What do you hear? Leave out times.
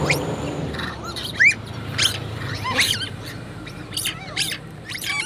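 Long-tailed macaques squealing during a scuffle: many short, high-pitched squeals that rise and fall in pitch.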